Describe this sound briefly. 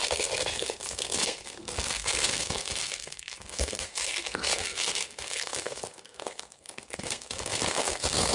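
Clear plastic shrink-wrap being picked at and peeled off a Blu-ray case.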